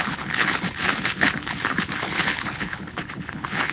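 Plastic bubble mailer crinkling and crackling as it is torn open by hand, a dense run of small rustles and crackles.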